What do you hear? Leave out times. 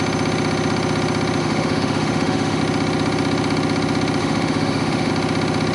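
Front-loading washing machine spinning a load of towels at a steady speed: an even motor whine over the hum of the spinning drum.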